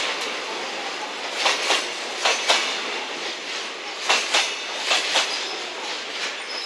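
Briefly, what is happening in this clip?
Container flat wagons of a freight train rolling past, their wheels clacking in quick clusters over the rail joints.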